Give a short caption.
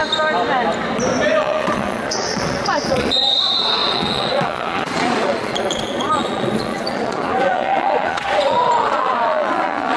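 A basketball being dribbled on a hardwood gym floor during a game, the bounces echoing in a large hall, while players and spectators call out over it.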